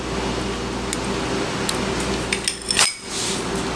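A metal teaspoon clinking against glass while scooping minced garlic. There are a few light clicks, then one louder ringing clink about three seconds in, over a steady low hum.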